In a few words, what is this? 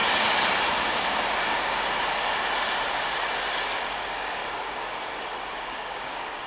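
freight train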